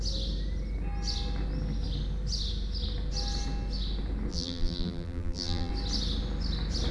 Cahors, Rue du Portail Alban.
Birds and Bells, a few cars.
12 June 2011, ~08:00